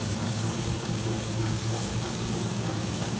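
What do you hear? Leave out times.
Ellickson Earflaps prestretch turntable pallet wrapper running: a steady hum from its drive motors with a continuous hiss of stretch film being pulled off the prestretch roll as the pallet turns.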